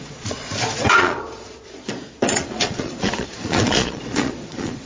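Clunks, knocks and clatter of handling the removed fuel tank and a plastic gas can, with a sharp knock about a second in and a run of smaller knocks in the second half.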